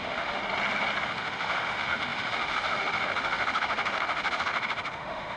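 Vehicles straining under load on a snowy road while an SUV tows a truck out of a ditch: a steady high whine with hiss, easing off about five seconds in.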